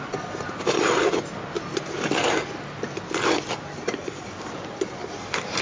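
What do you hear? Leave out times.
Moka pot being twisted and pressed on its base packed with soil and gravel, making gritty metal-on-grit scraping in several short bursts, with a few sharp clicks later on. The gravel inside is scouring rust off the water chamber.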